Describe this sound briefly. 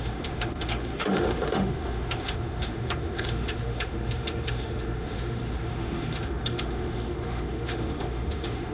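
Breaded fish fillets deep-frying in an electric deep fryer: hot oil sizzling and bubbling with fine crackling, broken by a few sharp knocks.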